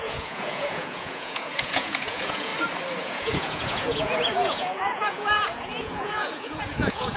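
Road racing bicycles passing close by, their tyres and drivetrains making a steady rush with short clicks, while roadside spectators' voices call out, strongest in the second half.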